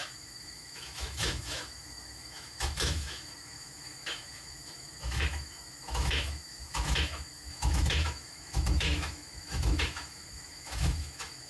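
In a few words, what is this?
knife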